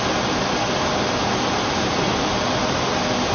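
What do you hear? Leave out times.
Steady rush of air-conditioning airflow with a faint steady hum in the cockpit of an Embraer 175 on the ground, its APU running, as the cabin is pressurized in manual mode and differential pressure begins to rise.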